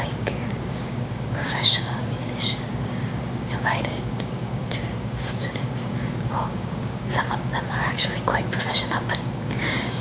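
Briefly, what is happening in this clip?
A woman whispering close to the microphone, a continuous breathy ramble of hushed syllables, over a steady low hum.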